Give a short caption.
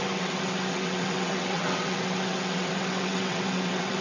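Mazak Integrex i200ST CNC mill-turn centre running through its machining cycle behind its closed enclosure: a steady machine hum with a constant hiss.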